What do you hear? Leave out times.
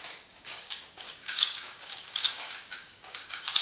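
A plastic 3x3 speedcube being turned fast by hand during a timed solve: a dense, continuous clicking rattle of layer turns, broken by a few brief pauses.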